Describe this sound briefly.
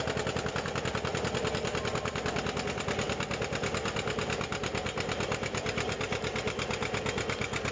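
1949 John Deere two-cylinder tractor engine working hard under load while pulling a weight sled. Its exhaust gives a steady, rapid popping beat.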